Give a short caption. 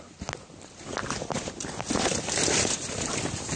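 Footsteps on a sandy dirt trail with dry brush and twigs rustling and crackling, irregular crunches throughout.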